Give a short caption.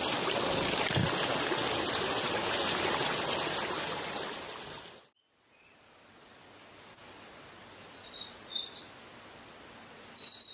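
A steady rushing hiss like running water.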